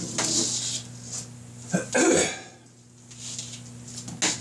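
A man coughing and clearing his throat, three short bursts with the middle one the loudest.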